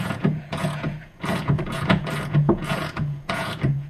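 Hand socket ratchet clicking in quick strokes, about two a second, as a rear mounting bolt of an ATV storage box is run down into the rack.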